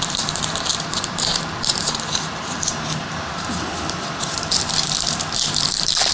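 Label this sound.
card pack wrapper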